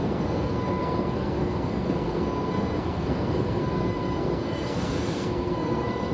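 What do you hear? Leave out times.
Train at a station platform, running with a steady hum and a constant high whine.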